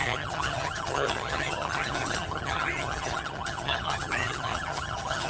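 Police car siren yelping, a fast rising-and-falling wail that repeats about four times a second, over the noise of a crowd.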